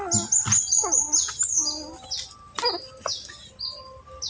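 Small birds chirping: a quick run of short, high chirps in the first two seconds, then single chirps spaced through the rest.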